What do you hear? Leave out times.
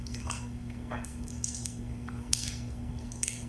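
Cooked blue swimming crabs being cracked and picked apart by hand and eaten: scattered small crunches, cracks and clicks of shell, with chewing. A steady low electrical hum runs underneath.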